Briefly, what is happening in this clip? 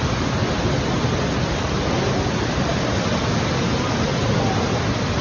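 Floodwater of a mountain river in spate rushing past in a steady, loud, unbroken wash of noise.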